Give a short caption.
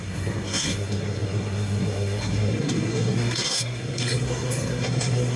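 New Holland T7040 tractor's six-cylinder diesel running steadily, heard from inside the cab while it drives out the umbilical slurry hose off the reel.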